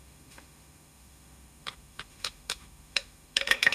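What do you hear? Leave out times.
Sharp clicks and clinks of hand work with tools: single ticks spread out.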